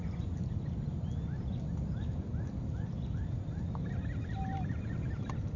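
Steady low rumble with faint high animal chirps: a run of short falling chirps about two a second, then a fast trill.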